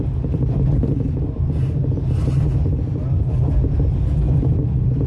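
Diesel railcar running at speed, heard from inside the passenger cabin: a steady low engine drone mixed with the rumble of the wheels on the track.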